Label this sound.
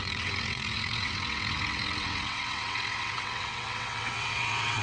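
ATV engine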